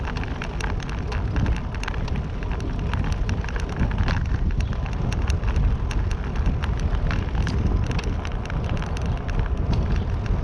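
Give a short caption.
Wind rumbling on a handlebar-mounted camera's microphone as a road bike rolls along pavement, with steady tyre noise and frequent small clicks and knocks from the ride.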